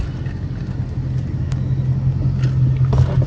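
Dodge Challenger R/T's 5.7-litre HEMI V8, heard from inside the cabin as a steady low engine drone that grows louder over the few seconds as the car pulls along.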